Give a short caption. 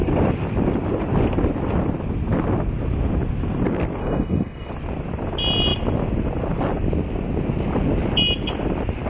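Street ambience: steady traffic noise with wind rumbling on the microphone and voices in the background, with a few short high beeps scattered through it.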